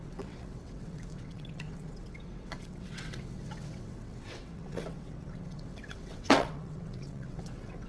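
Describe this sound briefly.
Soft goat curd being ladled by hand into cheese-draining moulds: wet scooping, pouring and dripping of whey. A few sharp knocks of the metal ladles against the plastic moulds and buckets.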